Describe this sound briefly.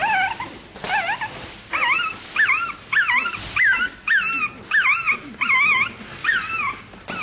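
A litter of month-old puppies whining and yipping: many short, high-pitched cries that waver up and down in pitch, following one another closely.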